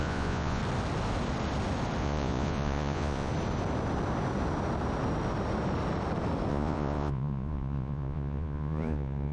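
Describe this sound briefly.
Corvette C6 ZR1's supercharged V8 at full throttle from a roll near 60 mph, its pitch climbing through the gears under heavy wind rush as it runs up past 130 mph.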